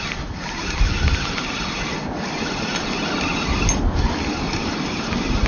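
Spinning reel being cranked to bring in a hooked fish: an even rubbing, grinding noise.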